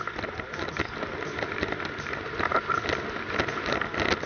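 Wind buffeting a board-mounted action camera's microphone over the rush and spray of water as a windsurfer planes fast across chop, with frequent sharp knocks from the board hitting the waves.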